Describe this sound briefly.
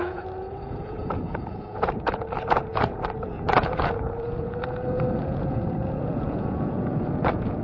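A few faint clicks.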